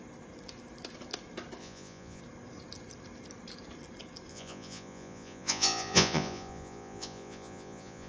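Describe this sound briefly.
Green-winged macaw cracking and chewing a nut held in its foot: scattered crunches and clicks of its beak working the shell.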